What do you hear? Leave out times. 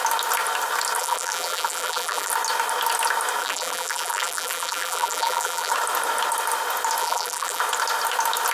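Water from a small metal tiered fountain trickling and splashing steadily off its metal lotus leaves into a pebble-filled metal basin, a continuous patter of many small drops.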